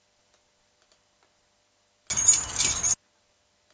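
A short recorded sample of keys jangling is played back once. It lasts a bit under a second, starts about two seconds in and cuts off abruptly.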